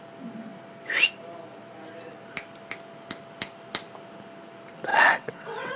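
A person calling a cat with five sharp clicks, about three a second, followed by a loud short breathy burst and a brief wavering call near the end.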